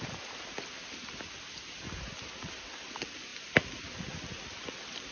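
Steady rain falling, with many drops ticking close by and one sharper tick about three and a half seconds in.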